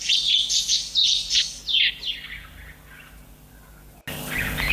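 Small birds chirping in quick, high twitters for about two seconds, then a lull, with more chirping starting again near the end.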